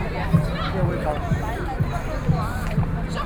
Penglai Park, Huangpu District - Walking through the park
Walking through the park, Binaural recording, Zoom H6+ Soundman OKM II
Shanghai, China, 26 November, 16:47